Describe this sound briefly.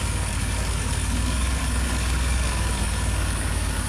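DeLorean DMC-12's PRV V6 engine idling steadily while its fuel mixture is set, with a steady high whine above the low engine hum.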